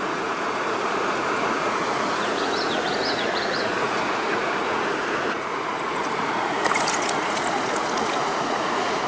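Creek water flowing and rippling steadily around the wading angler, with a few faint high chirps near the start and one short sharp noise about six and a half seconds in.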